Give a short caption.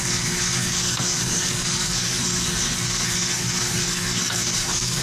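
Probat GG150 drum coffee roaster running mid-roast.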